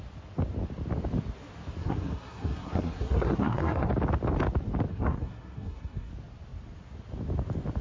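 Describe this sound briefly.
Wind gusting over the microphone on a moving open-top tour bus, mixed with street traffic and engine noise.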